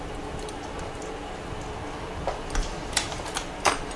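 A few light, sharp clicks and taps of an iPhone's casing and small repair tools being handled during disassembly, bunched in the second half, over a faint steady room hum.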